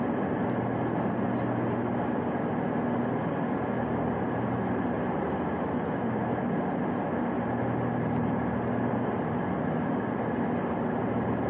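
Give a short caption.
Steady rumble and hum of trains standing or moving in a railway station hall.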